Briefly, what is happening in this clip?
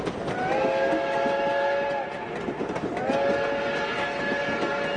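Passenger train's chime whistle sounding two long blasts from the locomotive ahead, several notes at once, while the coaches roll past with wheels clicking over the rail joints.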